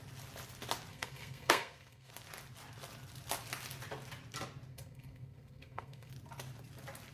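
Bubble wrap and plastic packaging crinkling and crackling as it is handled and unwrapped, with scattered sharp crackles, the loudest about one and a half seconds in.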